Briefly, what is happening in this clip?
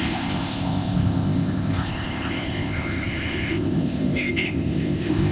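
Street traffic on a wet, slushy road: a motor vehicle engine running close by, with a steady low hum.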